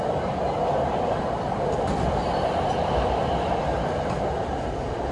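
Hanoi Metro Line 2A train running: a steady rumble and rail noise, heaviest in the low range, without a break.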